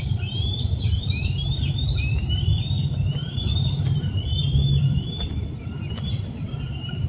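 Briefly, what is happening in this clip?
High-pitched bird calls.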